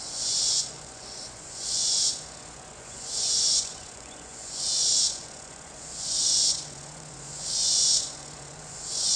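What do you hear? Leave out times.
A cicada singing.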